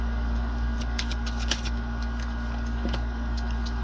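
Tarot cards being drawn from the deck and laid down on a cloth-covered table: a few light clicks and flicks spread through, over a steady electrical hum.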